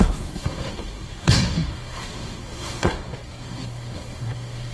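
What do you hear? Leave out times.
Bodies and feet thudding and slapping on a training mat during jiu-jitsu self-defence demonstrations.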